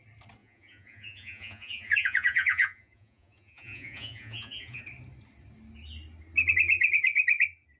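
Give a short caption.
Yellow-vented bulbul calling in a series of chattering bursts.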